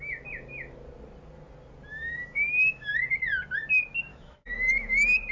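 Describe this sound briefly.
White-rumped shama (murai batu) calling in about seven short phrases of quick, gliding whistled notes, with pauses between them.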